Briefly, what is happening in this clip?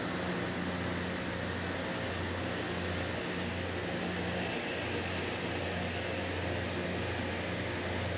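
Loram rail grinding train passing, its grinding stones running against the rails with a loud, steady, harsh grinding over a low engine hum.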